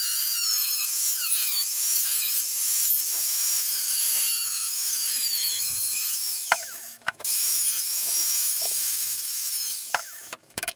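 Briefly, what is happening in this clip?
Angle grinder with a cutting disc slicing through the steel wall of a small propane bottle. Its whine wavers up and down as the disc bites into the metal.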